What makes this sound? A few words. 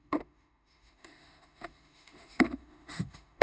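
dipstick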